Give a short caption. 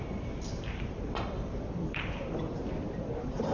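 Snooker break-off.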